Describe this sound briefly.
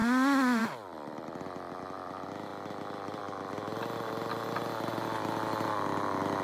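Holzfforma G660 two-stroke chainsaw running at full throttle as it rips lengthwise through red oak in a chainsaw mill, its pitch dipping and recovering under the load.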